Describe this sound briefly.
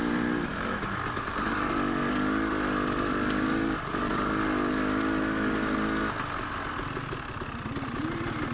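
Trail motorcycle engine pulling in repeated bursts, its pitch rising and falling as the throttle is opened and shut over and over on a rough lane.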